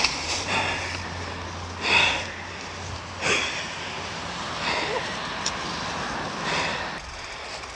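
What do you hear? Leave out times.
Mountain bike riding fast down a leaf-covered dirt trail: tyres rolling over leaves and ground, with frequent knocks and rattles from the bike over bumps.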